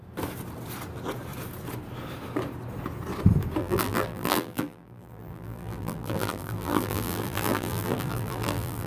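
Paper mailer torn open by pulling its tear strip, with a loud rip at the start, followed by irregular crinkling and rustling of the stiff paper as it is opened by hand.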